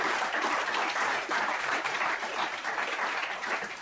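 Audience applauding, many hands clapping together, gradually fading.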